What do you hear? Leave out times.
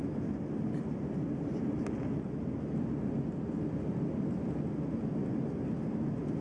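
Steady engine and airflow noise heard inside the cabin of an Airbus A319 climbing after takeoff, heaviest in the low range and unchanging.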